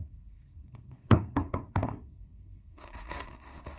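A quick run of sharp knocks as a hard plastic doll is set down on a tabletop, then, about three seconds in, a clear plastic bag crinkling steadily as it is handled.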